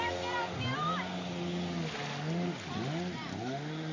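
Stand-up jet ski engine revving up and down repeatedly as the rider gets back on and pulls away, with water splashing.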